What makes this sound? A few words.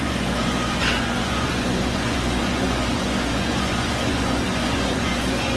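machinery hum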